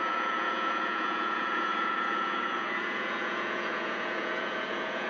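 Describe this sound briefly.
Lionel O-gauge model train running along its track: a steady metallic rolling rumble of wheels on rail with motor hum and a held ringing tone.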